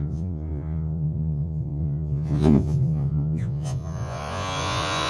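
A low steady rumble with a few clicks and a knock about halfway through; near the end an electric heat gun is switched on, its fan whine rising and settling into a steady blowing that grows louder.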